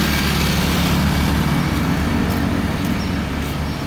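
Road traffic: a motor vehicle's low engine rumble, loudest at first and slowly fading.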